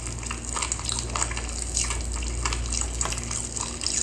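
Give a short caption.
Close-up eating sounds: wet chewing, lip-smacking and slurping of instant noodles, a steady patter of small wet mouth clicks.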